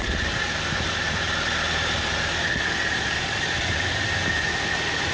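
Toyota Avanza's four-cylinder engine idling steadily, heard up close in the open engine bay.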